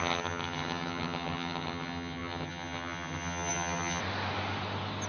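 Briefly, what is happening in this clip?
Distant motor traffic.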